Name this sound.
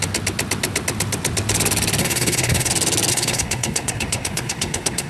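machine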